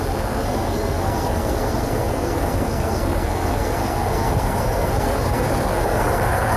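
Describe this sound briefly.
Freight train of autorack cars rolling past on the rails.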